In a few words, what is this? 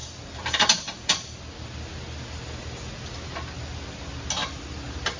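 wrench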